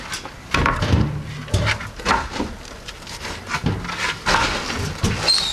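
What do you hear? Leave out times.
Wooden boards knocking as they are handled and laid down, a string of irregular wooden knocks.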